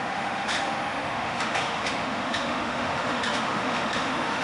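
Hardinge TFB precision lathe spindle running on its variable-speed drive as the speed is pushed up toward 3000 RPM, a steady, quiet mechanical whir growing slightly louder, with a few light clicks along the way.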